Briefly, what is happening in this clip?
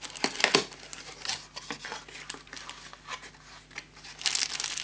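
Cardboard box being opened with light knocks and scrapes.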